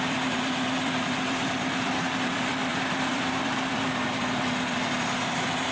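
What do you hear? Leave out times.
Diesel engine of a John Deere 764 high-speed dozer running, with its reversing alarm beeping steadily.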